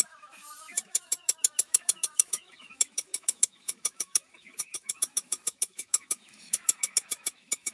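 A hammer tapping a steel stamping tool into carved leather in quick, even taps, about six a second, in runs broken by brief pauses.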